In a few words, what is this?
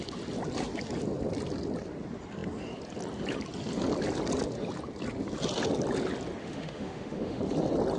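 waves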